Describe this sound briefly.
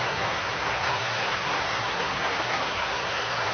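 Steady rain: an even hiss with scattered light drop ticks.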